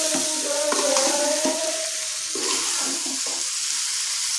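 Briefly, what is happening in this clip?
Metal spatula stirring and scraping a sizzling mix of fried karela, chana dal and onions in an aluminium pot, with a few sharp knocks of the spatula against the pot.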